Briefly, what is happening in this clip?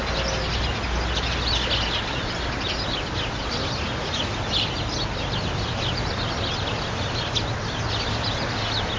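City park lakeside ambience: the steady rush of jet fountains spraying into the lake, with many birds chirping continuously over it and a low rumble of city traffic underneath.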